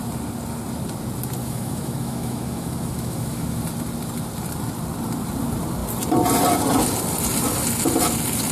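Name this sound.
griddle sizzling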